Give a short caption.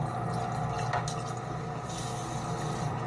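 Kitchen faucet running water into a stainless steel pan in the sink as the pan is rinsed off.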